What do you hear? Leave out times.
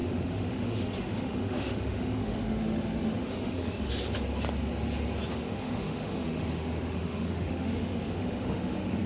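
NefAZ city bus heard from inside the cabin while driving.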